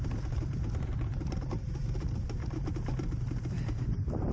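Kugoo M4 electric scooter rattling and knocking as it jolts over rough, dry field ground, with steady wind rumble on the microphone.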